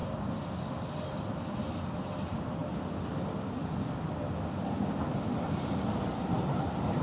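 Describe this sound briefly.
Articulated low-floor tram rolling slowly around a tight turning loop, wheels rumbling over the rails with a thin, high wheel squeal from the curve.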